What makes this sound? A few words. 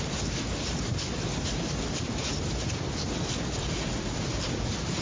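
crochet hook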